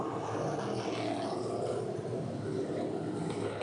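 A pack of factory stock race cars running at speed around a dirt oval: a steady blend of several engines, heard from the grandstand.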